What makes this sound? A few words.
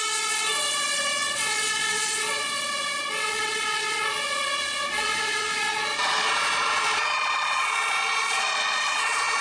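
fire truck horn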